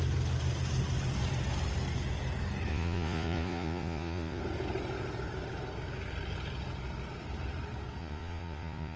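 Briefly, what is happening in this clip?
Class 37 diesel locomotive's English Electric V12 engine passing under power with smoke at the exhaust.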